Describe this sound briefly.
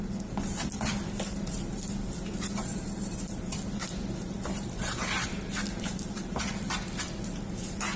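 Wooden spatula stirring and mashing cooked red kidney beans in a nonstick frying pan: an irregular run of scrapes and taps against the pan, over a steady low hum.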